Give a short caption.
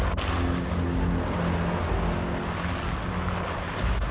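Helicopter in flight: a steady, loud rush of rotor and engine noise.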